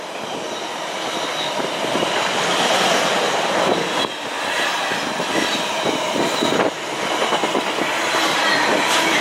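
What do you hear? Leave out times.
Container freight train hauled by a Freightliner Class 66 diesel locomotive passing at speed: the wagons' wheels clack rhythmically over the rail joints under a steady rush, with a high wheel squeal.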